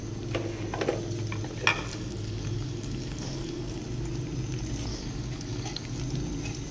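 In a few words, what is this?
frying onions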